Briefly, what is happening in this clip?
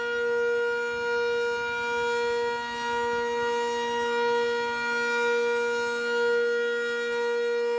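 Sentry 10V outdoor warning siren sounding the steady Alert signal.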